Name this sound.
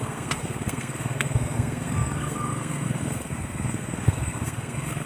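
engine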